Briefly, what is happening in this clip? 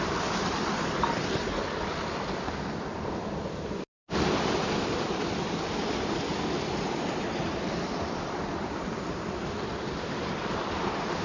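Small mountain stream and waterfall rushing steadily in an even, continuous wash of water noise.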